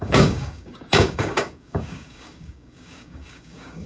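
Two sharp thuds about a second apart near the start, as the raised section of a chiropractic drop table drops under the chiropractor's thrusts on the acromioclavicular joints.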